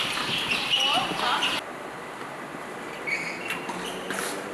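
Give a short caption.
People talking, mixed with a few sharp knocks of a tennis ball being struck by a racket or bouncing on a hard court.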